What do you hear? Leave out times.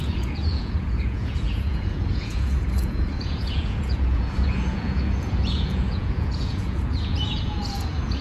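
Outdoor ambience: many short, high bird chirps over a steady low rumble.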